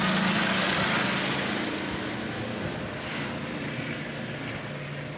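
Engine noise of a passing motor vehicle, loudest about half a second in and then slowly fading away.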